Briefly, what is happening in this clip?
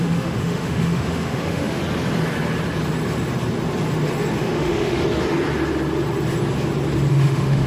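East Midlands Railway Class 222 Meridian diesel multiple unit pulling out and passing close by. Its underfloor diesel engines run under power as the coaches roll past, and the sound grows steadily louder.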